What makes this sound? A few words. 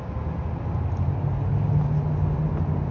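road traffic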